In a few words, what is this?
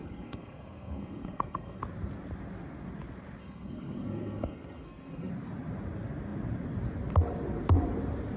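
insect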